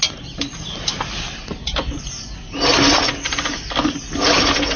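Kick-starter of a Chinese Honda CT70 Dax copy being kicked twice, about a second and a half apart, turning the small single-cylinder engine over with a short rasping sweep each time as the newly wired ignition is tried.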